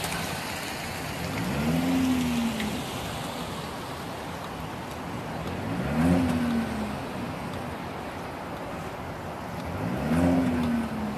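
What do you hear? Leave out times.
2017 Volvo V90 Cross Country T6's turbocharged and supercharged 2.0-litre four-cylinder engine idling at the exhaust.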